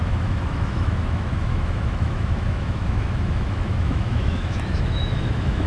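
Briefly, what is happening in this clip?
Engines of a line of hearses idling in a stopped queue, a steady low rumble.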